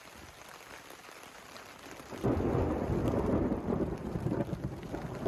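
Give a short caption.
Thunderstorm: steady rain.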